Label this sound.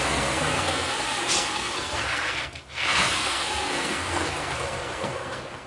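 model train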